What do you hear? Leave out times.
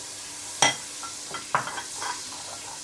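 Butter sizzling as it melts in a hot nonstick pan, a steady hiss.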